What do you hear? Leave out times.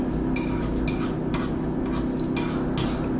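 Forks and spoons clinking and scraping against plates and bowls during a meal: many short, sharp clicks at irregular intervals over a steady low hum.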